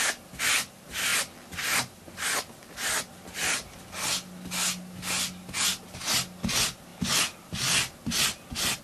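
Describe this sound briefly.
A brush stroked firmly back and forth over carpet to pull out embedded cat hair.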